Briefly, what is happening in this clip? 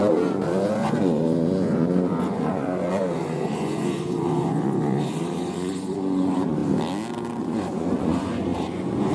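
Several modified underbone motorcycles racing on a dirt track, their engines revving up and falling back in overlapping, rising and falling whines as they jump and corner.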